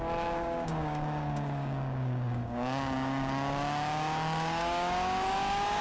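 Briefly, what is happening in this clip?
1972 Datsun 510's L16 SSS 1.6-litre four-cylinder engine, heard from inside the cabin, revving up and down repeatedly under hard driving, with brief dips at gear changes or lifts.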